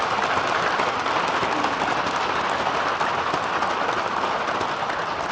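Applause from a crowd, a steady dense patter of many hands clapping.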